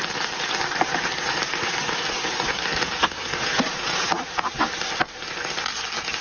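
Uncooked ramen noodles and meatballs frying in a pan of oil: a steady sizzle broken by a few sharp clicks.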